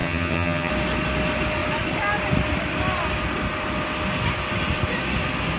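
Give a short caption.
Steady, even hum of an electric air blower running to keep an inflatable jousting arena inflated.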